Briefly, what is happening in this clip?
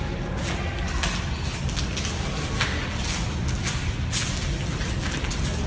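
Footsteps: scattered, irregular clicks and scuffs over a steady low rumble.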